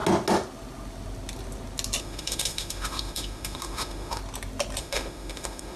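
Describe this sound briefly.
Eggs being cracked against a stainless steel mixing bowl.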